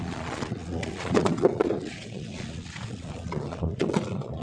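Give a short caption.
Irregular knocks and scrapes of a tin can and small fish being handled in a plastic basin aboard a wooden fishing boat, over a steady low rumble.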